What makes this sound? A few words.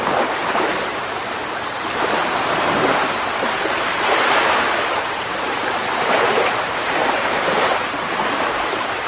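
ocean waves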